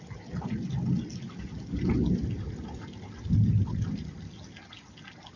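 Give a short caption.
Storm rain falling, with scattered drops ticking throughout.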